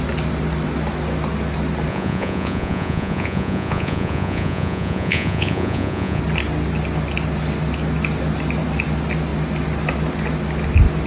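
A small monkey chewing and smacking on rice, with many small wet clicks from its mouth and fingers picking at a plastic plate, over a steady low hum. A dull low thump about a second before the end is the loudest sound.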